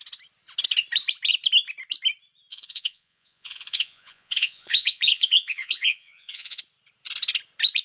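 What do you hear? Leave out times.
Stripe-throated bulbul calls.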